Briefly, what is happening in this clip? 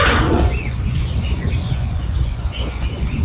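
Steady high-pitched insect drone over a low outdoor rumble.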